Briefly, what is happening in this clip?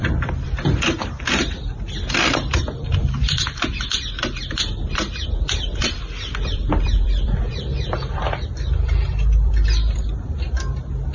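Irregular sharp plastic and metal clicks and rattles as a road bike is clamped and strapped into a rear-mounted bike carrier's wheel rail and frame arm, coming in two busy flurries, over a steady low hum.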